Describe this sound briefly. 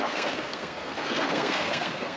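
Kayak paddle blades splashing through swift, shallow creek water over the steady rush of the current.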